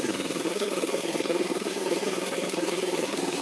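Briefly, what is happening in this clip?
Homemade table saw's motor and circular blade running steadily while ripping an old mahogany log, the pitch sagging briefly several times as the blade takes load.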